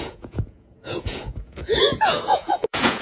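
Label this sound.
laughter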